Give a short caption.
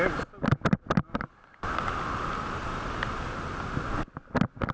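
Muffled riding noise picked up by a camera sealed in a waterproof case on a bicycle in the rain: a steady dull rush with frequent small ticks.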